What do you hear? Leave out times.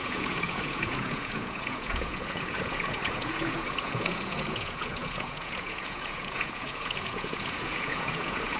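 Underwater ambience heard through a camera's waterproof housing: a steady watery hiss with fine crackling throughout.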